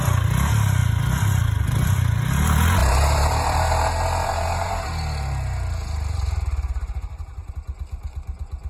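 Yamaha R15M's 155 cc single-cylinder engine revved hard for a burnout with traction control switched off, the rear tyre spinning on loose dirt. The revs rise and fall for about four seconds and are held briefly, then drop to a pulsing idle near the end.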